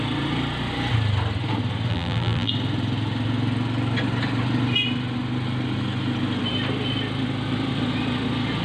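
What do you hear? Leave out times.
Small motorcycle engine of a tricycle running steadily under way, heard from the sidecar.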